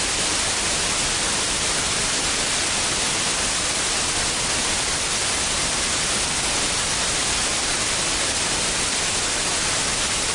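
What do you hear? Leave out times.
Steady, even hiss of pink noise with no change in level or pitch: the masking noise of a subliminal affirmation recording.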